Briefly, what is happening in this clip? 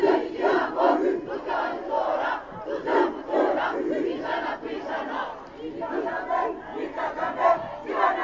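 A large rally crowd cheering and shouting, many voices at once, swelling and falling in irregular surges.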